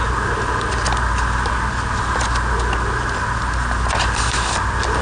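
Pages of a handmade paper book being turned and handled: a few faint paper rustles and light taps, two sharper ticks about three and a half seconds in, over a steady background hum.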